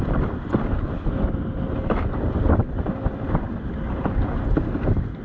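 Gusty wind buffeting the microphone on a foiling windsurf board, with water slapping and splashing against the board in many short, sharp hits.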